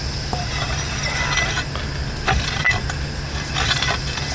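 Hand soil auger's shaft sections being screwed together: light scraping and small clicks from the threaded joint, with one sharp clink about two and a half seconds in.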